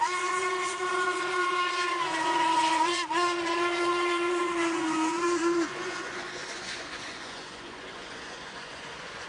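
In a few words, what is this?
steam whistle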